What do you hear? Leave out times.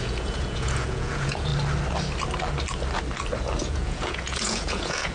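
Close-miked chewing and mouth sounds of people eating by hand: many short wet clicks, smacks and crunches scattered throughout.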